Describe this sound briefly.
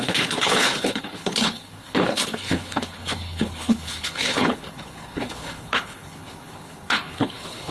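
Tools, buckets and boxes being rummaged through by hand.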